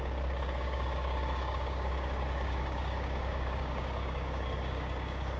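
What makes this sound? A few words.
truck engine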